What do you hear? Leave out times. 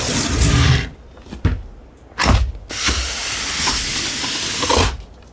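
Cardboard box and plastic wrapping handled and pulled open.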